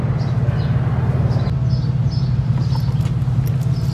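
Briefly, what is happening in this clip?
A steady low mechanical hum with a fine rapid pulse, like an idling engine.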